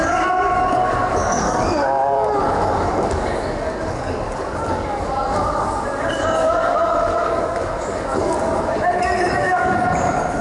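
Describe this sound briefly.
An indoor football being kicked and bouncing off a hard sports-hall floor, with repeated knocks, amid shouting voices and short high squeaks, all ringing in the large hall.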